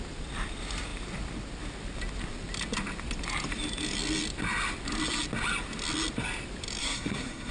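Knocks, rattles and scraping of gear being handled aboard a kayak, with four sharp knocks about a second apart, over a low steady hum.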